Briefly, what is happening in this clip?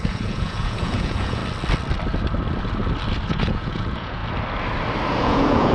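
Wind rushing over a handlebar-mounted camera microphone on a moving road bicycle, with a few sharp knocks.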